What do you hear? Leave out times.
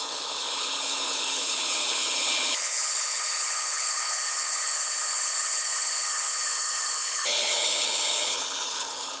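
Milwaukee M18 cordless magnetic drill running a twist drill bit horizontally through a steel column, the motor whining steadily as the bit cuts and chips curl off.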